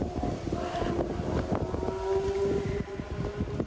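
Wind buffeting a phone microphone outdoors, a loud, gusty low rumble. A steady mid-pitched hum runs underneath and stops near the end.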